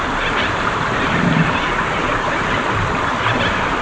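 Small creek running, a steady even rush of water.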